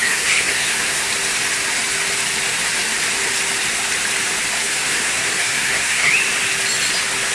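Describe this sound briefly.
Stream water rushing steadily over rocks into a pool, with a few short bird chirps over it.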